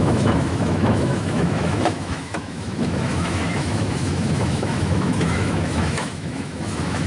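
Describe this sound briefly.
Bumper cars running and jostling: a steady low rumbling rattle, with scattered knocks and clacks.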